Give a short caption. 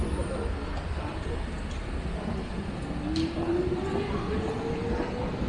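Busy city street ambience: chatter of passers-by and footsteps on a pedestrian pavement, with traffic and a tram running alongside.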